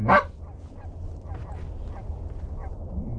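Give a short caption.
Canada goose honks.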